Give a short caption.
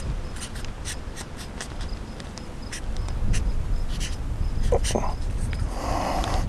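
A marker writing on a painted metal post: faint, irregular scratching and squeaking of the felt tip, stroke by stroke, as a name is signed.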